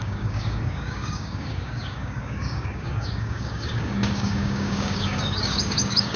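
Birds chirping, with one bird giving a quick run of high repeated notes about five and a half seconds in. A steady low hum drops out right at the start and comes back about three and a half seconds in.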